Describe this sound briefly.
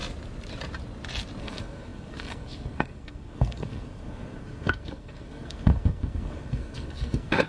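Concrete roof tiles being worked loose and lifted: scraping and clinking of tile on tile.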